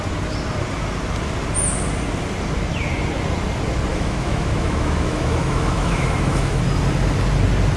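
Steady low outdoor rumble, with a short falling chirp repeating about every three seconds.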